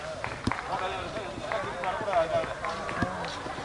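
Background voices of people talking, with irregular footsteps on a paved path.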